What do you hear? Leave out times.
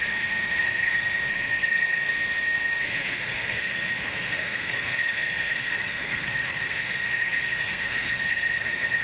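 The General Electric TF34 turbofan engines of A-10 Thunderbolt II jets running, with a steady high whine over the jet noise.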